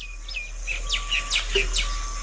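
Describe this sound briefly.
Wild birds calling over open farmland.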